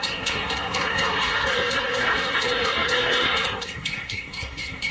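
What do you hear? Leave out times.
Pere Marquette 1225, a 2-8-4 Berkshire steam locomotive, blowing its steam whistle.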